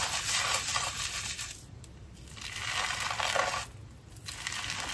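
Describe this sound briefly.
Fingers scrubbing a thick shampoo lather through wet hair, a faint crinkly squishing of the foam that comes in uneven strokes with brief pauses.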